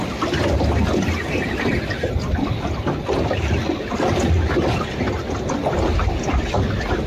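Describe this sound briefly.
Wind buffeting the microphone over choppy sea water around a small boat, an uneven gusting rumble with no engine running.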